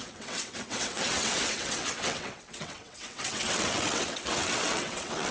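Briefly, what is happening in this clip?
Kitten eating crumbled wet cat food off a plate.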